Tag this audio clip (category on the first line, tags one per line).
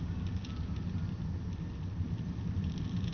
Soundscapes > Nature
weather-data
natural-soundscape